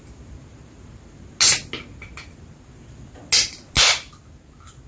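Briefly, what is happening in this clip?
Three sharp, crisp crackles as hands handle the burger buns on the plate.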